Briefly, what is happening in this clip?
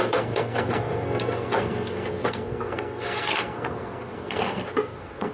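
Cordless power driver run in short bursts to back out fasteners, with clicks and clanks of metal parts between the bursts.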